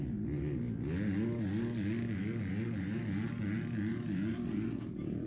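Dirt bike engine revving up and down in quick, even swings, about two a second, as it is ridden.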